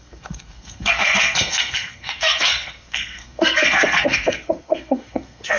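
Laughter in two runs, starting about a second in: a burst of giggling, then a quick string of short 'ha' pulses, several a second.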